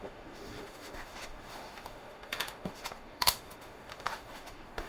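Light, scattered taps and clicks of thin acrylic panels being handled and set down in a foam packaging frame, a handful spread over the second half.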